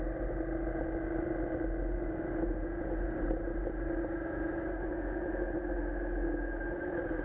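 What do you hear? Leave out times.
Royal Enfield Interceptor 650's 648 cc parallel-twin engine running under way at cruising revs.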